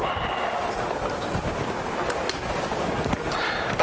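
Loud, steady crackling and rumbling microphone noise with scattered clicks, and no speech over it.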